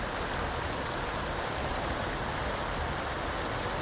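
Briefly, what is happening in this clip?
Water pouring over a low weir into a pool, a steady, even rush of falling water.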